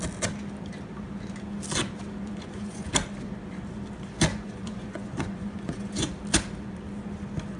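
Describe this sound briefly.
Savannah cat biting and tearing at the edge of a cardboard box: irregular crunching snaps and rips, a few sharper and louder than the rest, over a steady low hum.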